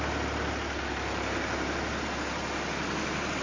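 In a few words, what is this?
tractor engine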